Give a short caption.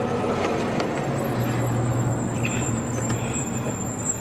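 Car road noise heard from inside the cabin: a steady low engine hum under tyre and road rush.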